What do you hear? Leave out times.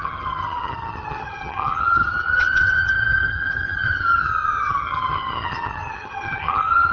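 Emergency vehicle siren sounding a slow wail: each cycle rises quickly, holds.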